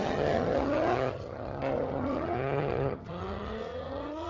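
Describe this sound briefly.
Mazda RX-7 rotary (Wankel) engines in a string of short clips. First a car accelerates, its pitch climbing and dropping back several times.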